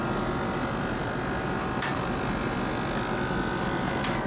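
Wheeled robot's electric drive motors running steadily as it turns and drives along, with a low hum and two short sharp clicks about two seconds apart.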